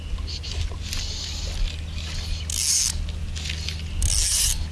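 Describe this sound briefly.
Fly line being stripped in by hand through the rod guides in short hissing pulls, bringing in a small hooked fish, over a steady low hum. The pulls come a few at a time.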